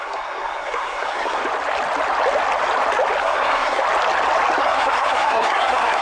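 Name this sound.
water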